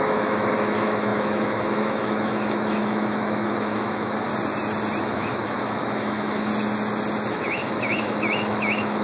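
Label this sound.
hum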